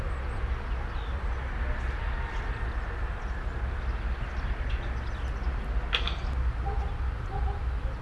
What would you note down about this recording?
small diesel train arriving at the platform in Skoki